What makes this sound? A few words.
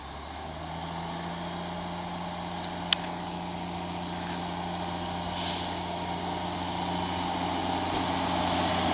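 diesel railcar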